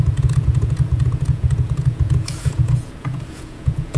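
Computer keyboard keys pressed in a fast, dense run for about three seconds, then a few single keystrokes near the end.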